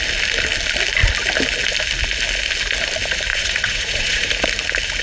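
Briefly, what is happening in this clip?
Underwater sound on a coral reef, picked up through a camera housing: a steady crackle of many tiny clicks.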